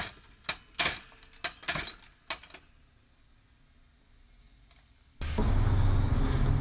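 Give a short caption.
A quick run of about seven sharp metallic clicks and clinks as speed hooks are handled and set at a hand-operated hook-setting press.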